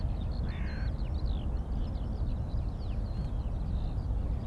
Tempelhofer Feld, Berlin - spring morning ambience
spring morning ambience on Tempelhofer Feld, old airport area. Many Eurasian skylarks (Alauda arvensis) in the air, and distant rush hour noise from the Autobahn A100
(SD702, S502 ORTF)